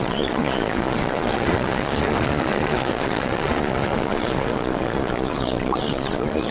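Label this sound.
ocean waves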